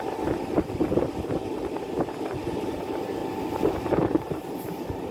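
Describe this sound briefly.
Appenzeller Bahnen rack-railway train running, heard from aboard: a steady rumble of wheels on rail with frequent clicks and knocks.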